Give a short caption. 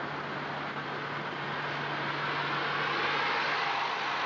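Steady rushing noise inside a moving car's cabin: road and engine noise.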